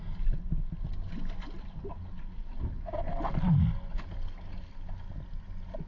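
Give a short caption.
A spearfisher in fins slipping off a boat's stern into the sea: water sloshing, splashing and gurgling around the action camera, with scattered knocks and a steady low rumble underneath.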